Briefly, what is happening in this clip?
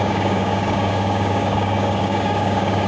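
Metal lathe running with a steady pitched hum as its three-jaw chuck spins a brass bar.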